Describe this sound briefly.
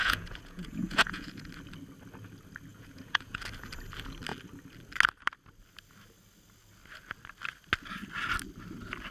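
Scuba diving heard underwater through a waterproof camera housing.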